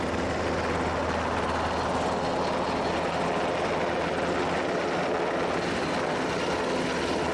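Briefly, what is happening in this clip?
Sikorsky VH-60N WhiteHawk helicopter flying close by: loud, steady main-rotor beat and turbine noise from its twin turboshaft engines.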